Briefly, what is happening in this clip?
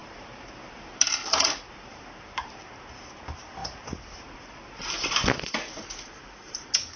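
Irregular clicks and light knocks of plastic casing and metal parts being handled and fitted together as an HP 400 G2 all-in-one PC is closed up.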